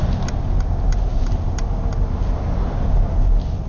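Steady low road and tyre rumble inside the cabin of a 2021 Mercedes-Benz S580 driving slowly through town, with a few faint light clicks.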